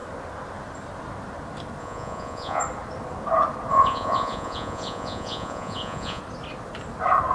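Village outdoor ambience: small birds chirping in quick high notes over a steady background hiss, with a dog barking in the distance several times, in a cluster around three to four seconds in and once more near the end.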